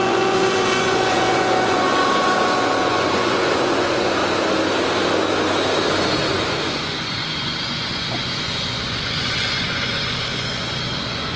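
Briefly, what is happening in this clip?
Diesel engines of heavy farm machinery running in a maize field: a John Deere tractor hauling a loaded silage trailer and a Claas Jaguar forage harvester.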